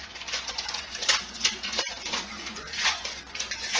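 Foil trading-card pack wrapper crinkling and rustling as it is torn open by hand, a run of irregular crackles.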